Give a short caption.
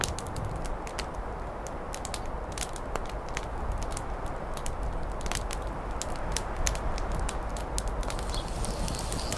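Small wood campfire of sticks and dry grass crackling, with frequent irregular sharp pops and snaps.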